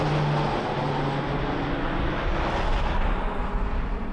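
Two Pilatus PC-21 single-engine turboprops flying away after takeoff, the propeller drone falling in pitch early on and then fading as they recede.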